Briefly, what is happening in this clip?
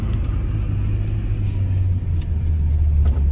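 Car interior noise while driving slowly on a paved road: a steady low rumble of engine and tyres that shifts in level a few times.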